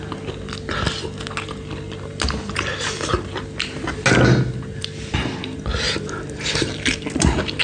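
Close-miked chewing and gnawing on roasted goat ribs: uneven wet smacks, clicks and bites as meat is pulled off the bone. About halfway there is one short, loud voiced sound from the eater.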